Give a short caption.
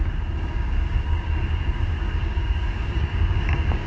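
Airflow buffeting an action camera's microphone in paraglider flight: a steady low rumble of wind noise.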